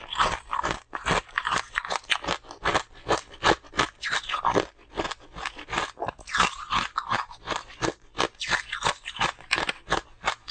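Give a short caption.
Ice cubes being bitten and chewed close to a clip-on microphone: a dense, irregular crunching and cracking of ice that runs on without a break.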